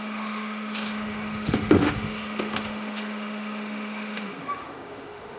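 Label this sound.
blower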